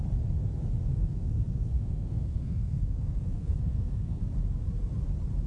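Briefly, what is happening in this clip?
A nuclear explosion's loud, steady low rumble that goes on without a break.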